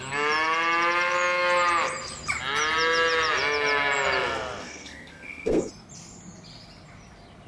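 A cow mooing twice, two long drawn-out calls with a short break between them. A single sharp click follows about five and a half seconds in.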